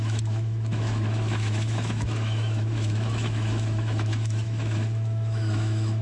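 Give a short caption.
Tigercat 855C harvester running with a steady low engine drone and a hydraulic whine that comes and goes as the LogMax 7000 head works. Hardwood stems and branches crack and crunch in the head.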